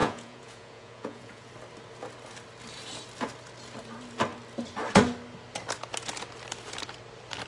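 Scattered knocks, clatter and crinkling of packaging as food packets and kitchen things are handled and put away, the two loudest knocks right at the start and about four and a half seconds in, over the steady hum of a running microwave oven.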